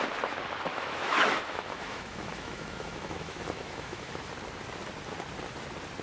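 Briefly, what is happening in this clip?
Steady rain falling.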